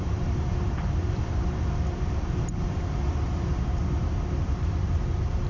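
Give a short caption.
Ship's engines and deck machinery running with a steady low rumble and a constant hum.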